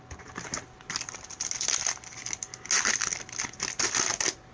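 Foil wrapper of a Bowman Platinum trading-card pack crinkling and crackling in the hands as it is taken from the box and opened, in a run of irregular crackles that are loudest about three and four seconds in.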